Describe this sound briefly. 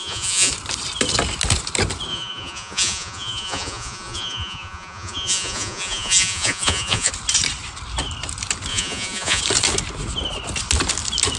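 Dry bamboo leaves and twigs crackling and snapping underfoot in scattered sharp snaps.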